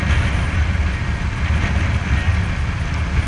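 Wind rumbling and buffeting on the microphone of a helmet-mounted camera on a moving road bike: a steady low rumble that wavers in strength.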